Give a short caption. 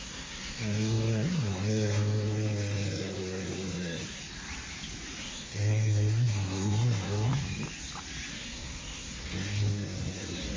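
Tsushima leopard cat growling low over meat held in feeding tongs. There are three growls.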